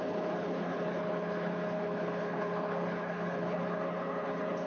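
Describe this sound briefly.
Witches' Wheel spinning ride in motion: a loud, steady mechanical hum with several unchanging whining tones from its drive.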